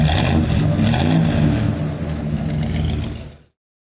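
Car engine revving twice in quick blips, then running on steadily and fading out near the end.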